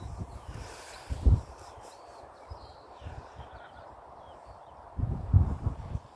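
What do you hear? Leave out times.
Wind gusting on a phone microphone outdoors.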